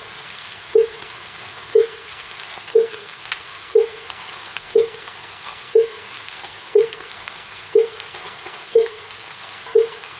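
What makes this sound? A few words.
wooden fish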